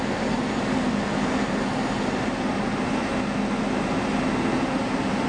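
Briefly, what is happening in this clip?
Gildemeister Twin 42 CNC lathe machining under high-pressure coolant: a steady hum with the hiss of coolant spraying inside the enclosure.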